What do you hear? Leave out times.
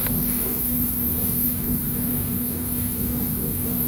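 Steady mechanical hum with a constant low tone.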